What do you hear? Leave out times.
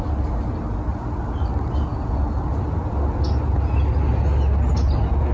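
Garden ambience: scattered short bird chirps over a steady low rumble.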